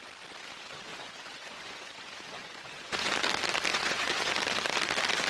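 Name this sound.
rain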